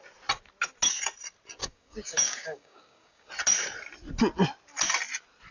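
Metal digging tools (hoes, shovels and iron bars) striking rocky soil and stone, giving irregular sharp metallic clinks and scrapes, each ringing briefly.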